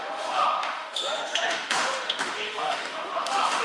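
Indoor volleyball game: players' voices echoing in a gymnasium, with several sharp thuds of the ball being hit and bouncing on the floor.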